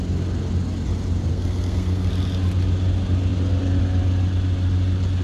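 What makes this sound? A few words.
train horn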